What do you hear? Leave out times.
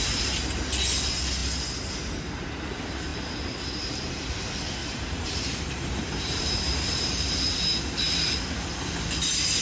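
Autorack freight cars of a CN freight train rolling past through a curve: a steady rumble of wheels on rail, with a high wheel squeal that comes and goes several times as the wheel flanges grind against the curved rail.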